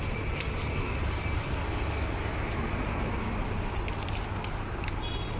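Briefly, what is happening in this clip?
Scattered metallic clicks and taps of hand tools on scooter engine parts during reassembly, over a steady low background rumble.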